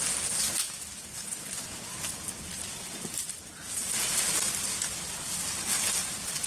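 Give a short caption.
Leaves and twigs rustling and crackling, uneven and swelling, with a few sharp snaps.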